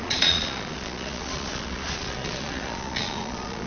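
A metal fork clinks once against a plate with a brief ringing, followed by a fainter tap about three seconds in.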